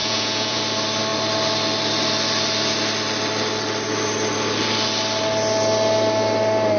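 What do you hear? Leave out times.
Angle grinder with a wire cup brush scrubbing rust off a planer-thicknesser's cutterhead spindle, a steady motor whine under a harsh scratching hiss.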